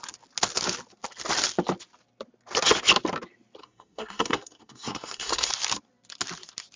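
Cellophane shrink-wrap being torn and crumpled off a sealed box of hockey trading cards, in a series of short crinkling bursts. Near the end the cardboard box is opened and a foil card pack is pulled out.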